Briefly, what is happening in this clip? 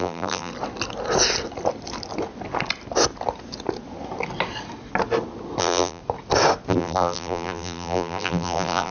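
Close-miked eating of seafood jjajangmyeon noodles: continuous wet chewing and small mouth clicks.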